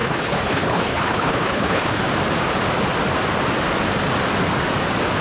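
Water rushing through a creek's rapids and small waterfall: a steady, even rush with no breaks or separate events.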